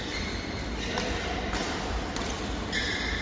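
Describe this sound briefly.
Badminton rally.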